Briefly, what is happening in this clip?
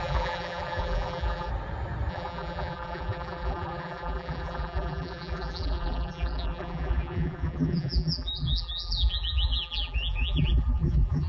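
A freight train of open box wagons loaded with stone rolls past close by.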